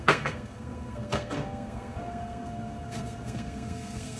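Kitchen clatter of cookware and utensils: a sharp knock about a third of a second in, a second knock about one and a half seconds in, and a lighter one near three seconds.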